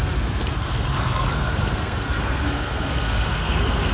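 Road traffic going past: a steady rumble of motor vehicles with a few faint clicks.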